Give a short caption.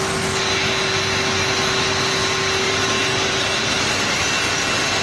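Plastic lamination plant machinery running steadily: a constant loud machine drone with a steady hum and a few fixed tones over a hiss.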